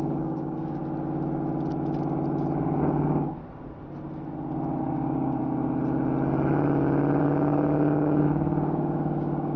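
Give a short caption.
Ford Mustang GT's 5.0 V8 through a Corsa Sport cat-back exhaust, heard from a camera mounted low outside the car. It cruises.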